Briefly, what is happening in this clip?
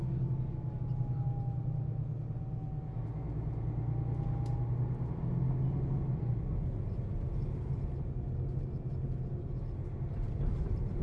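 Setra S 415 NF city bus engine idling with a steady low drone, heard from inside the passenger cabin.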